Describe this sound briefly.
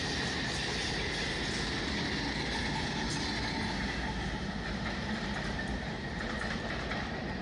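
Electric multiple-unit suburban local train running past on the rails: steady rumble of wheels with a high-pitched whine and clattering over rail joints.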